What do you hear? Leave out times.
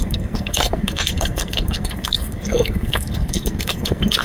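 A person chewing and biting braised marrow-bone meat close to the microphone: wet smacks and irregular sharp clicks, with scraping as a stick digs into the hollow of the bone.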